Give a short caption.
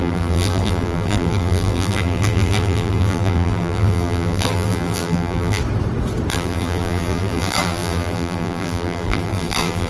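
Farrier's long-handled pincers gripping and levering at a horse's shoe and its nails: a handful of sharp metal clicks and snaps at irregular intervals, over a steady low hum.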